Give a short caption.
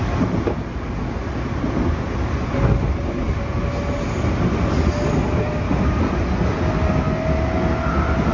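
Running sound inside a JR East 211 series electric multiple unit: a steady rumble of wheels on rail.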